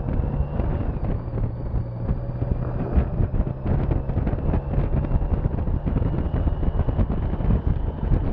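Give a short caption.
BMW K75's three-cylinder engine accelerating.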